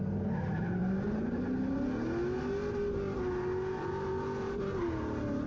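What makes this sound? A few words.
car engine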